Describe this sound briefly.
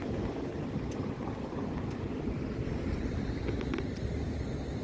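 Steady low rumble of city traffic and wind.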